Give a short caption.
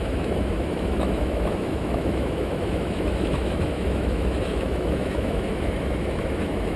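Steady outdoor background noise, a low rumble with a light hiss over it, with no distinct events.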